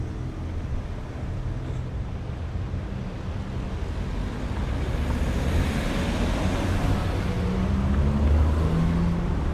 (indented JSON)
{
  "title": "leipzig lindenau, karl-heine-straße ecke zschochersche straße",
  "date": "2011-08-31 13:15:00",
  "description": "karl-heine-straße ecke zschochersche straße: eine vielbefahrene kreuzung zwischen verkehrslärm und momenten urbaner stille. autos, straßenbahnen, räder als urbane tongeber.",
  "latitude": "51.33",
  "longitude": "12.34",
  "altitude": "118",
  "timezone": "Europe/Berlin"
}